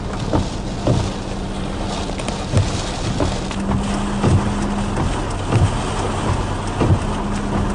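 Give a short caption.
Hurricane-force wind and heavy rain making a steady rushing noise.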